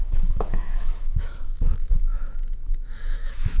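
Microphone handling noise from a handheld camera being moved: a steady low rumble with scattered soft bumps and knocks.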